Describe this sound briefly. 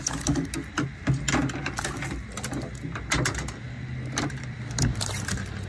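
Irregular clicks and knocks as a landing net holding a trout shifts and settles on the dock, with a low steady hum underneath.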